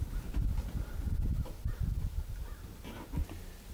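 Low, irregular thumping and rumble of handling noise and wind on a hand-held camera's microphone.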